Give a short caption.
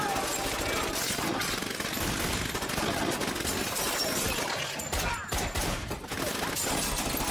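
Heavy, sustained gunfire.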